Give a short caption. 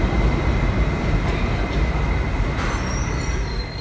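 New York City subway train running along a station platform: a steady rumble of wheels on rails with a faint high whine, slowly getting quieter.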